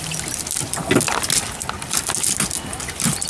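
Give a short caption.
Wet nylon cast net being handled as fish are picked out of its mesh: irregular rustling, light wet slaps and clicks, with a little water trickling.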